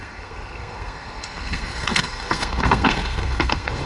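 A paper instruction booklet being opened and handled: a string of short, sharp paper crackles and rustles, starting about two seconds in.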